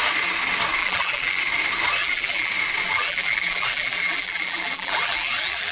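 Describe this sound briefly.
Arrma Talion 6S BLX RC truggy's brushless motor and drivetrain spinning the wheels up at high speed off the ground, a steady high whine with gear noise.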